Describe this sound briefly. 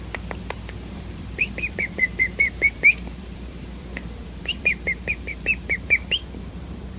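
Baby chickadee calling.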